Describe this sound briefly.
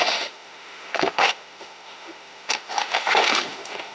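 Hand digging tool chopping and scraping into rocky, gravelly ground to dig out a metal-detector target.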